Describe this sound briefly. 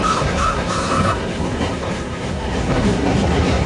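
Steam train running along the track, its wheels clicking over the rail joints.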